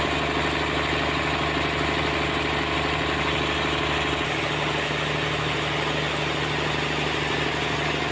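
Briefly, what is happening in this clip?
Large band sawmill running, its blade sawing a slab off a trembesi (rain tree) log: a steady machine drone with a low hum.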